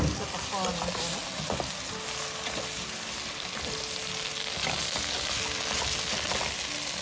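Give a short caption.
Broth boiling hard in a stainless steel pot as raw fish pieces go in, with a steel ladle clinking and scraping against the pot as it stirs.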